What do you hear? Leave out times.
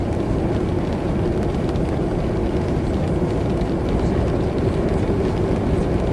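Steady low classroom ambience: an even, constant rumbling hum with a faint steady tone, no distinct events.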